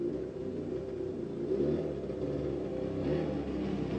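1970 Ski-Doo Olympic snowmobile's 399cc two-stroke twin running under throttle as it drives by. The engine pitch rises and falls, and it grows louder as the sled comes closer.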